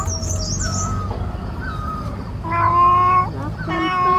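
An animal calling: two long cries that hold a nearly level pitch and drop at the end, about three seconds in and again near the end, with high warbling chirps in the first second.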